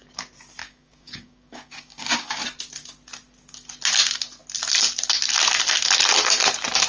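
Foil Yu-Gi-Oh! booster pack wrapper crinkling and tearing as it is ripped open, a dense crackle from about three and a half seconds in until near the end. Before that there are only a few faint clicks.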